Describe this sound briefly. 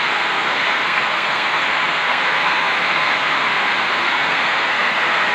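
Heavy rain pouring down steadily, a dense even hiss with no letup.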